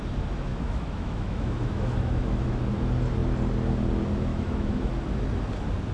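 An engine hums as it passes, swelling from about two seconds in and fading away by about five and a half, over steady background noise.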